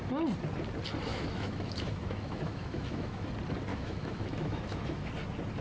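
A brief hummed "hmm" of enjoyment, then soft mouth sounds of eating fried instant noodles with egg: a few faint slurps and chewing clicks in the first couple of seconds, over a steady background hiss.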